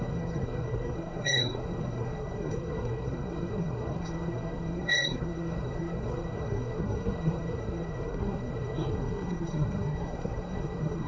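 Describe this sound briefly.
Small electric fan in a styrofoam-box air cooler running with a steady hum and a low rush of air.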